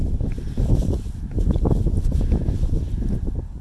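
Footsteps and phone handling while climbing concrete outdoor stairs, under an uneven low rumble of wind on the microphone.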